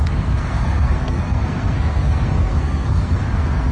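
Wind buffeting the microphone: a steady low rumble, with a couple of faint clicks in the first second or so.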